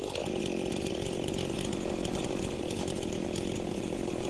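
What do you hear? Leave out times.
Stihl MS 291 two-stroke chainsaw bucking a log into rounds.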